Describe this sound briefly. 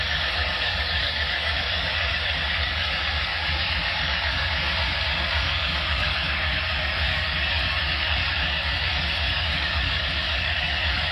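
HO-scale model train running: the sound decoder of a Broadway Limited Imports Union Pacific Centipede diesel playing steady engine sound through its small speaker, mixed with the freight cars rolling on the track.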